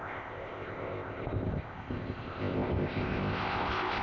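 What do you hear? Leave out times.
Jet airliner engine noise: a four-engine Boeing 747 freighter swells to a peak as it comes in to land and fades as it touches down.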